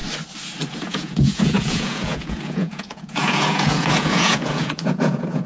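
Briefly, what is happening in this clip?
Packing tape being cut and peeled off a large cardboard shipping box and the flaps pulled open: stretches of tearing and scraping broken by cardboard knocks and thumps.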